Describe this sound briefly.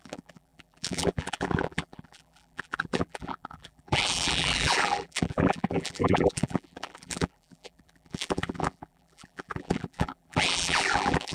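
Cut wooden boards being handled and knocked on a workbench, with scattered clicks and knocks.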